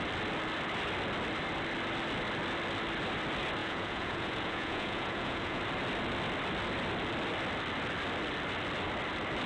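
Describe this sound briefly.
RC model biplane's motor and propeller running steadily in flight, heard through an onboard camera's microphone buried in loud wind rush, with a faint hum that drifts a little in pitch.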